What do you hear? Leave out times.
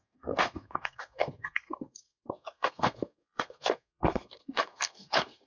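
Cardboard box and packing being handled and pulled open by hand: an irregular run of sharp knocks, scrapes and crinkles as flaps are folded back and the inner box is shifted.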